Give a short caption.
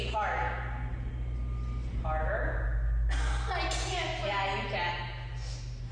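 A woman's voice talking in several short phrases, over a steady low hum.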